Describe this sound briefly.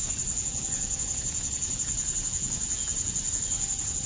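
Steady, unbroken chorus of insects (crickets or cicadas) buzzing high-pitched, with a few faint clicks that may be crackles from the wood fire burning in the log.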